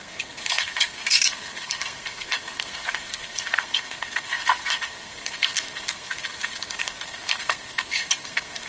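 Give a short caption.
Scattered light clicks and taps, at irregular times, of metal brackets and plastic parts being handled and fitted into the open chassis of a Dell 4350 projector during reassembly.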